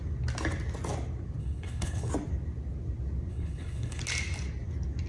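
Plastic fuel pump parts and kit packaging being handled on a tabletop: a few light rustles, then a sharper plastic click about three and a half seconds in as the pump housing assembly is picked up and set down. A steady low hum runs underneath.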